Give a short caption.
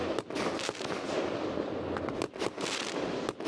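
Consumer firework cakes firing non-stop.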